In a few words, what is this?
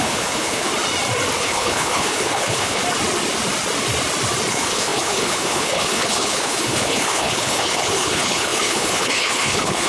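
water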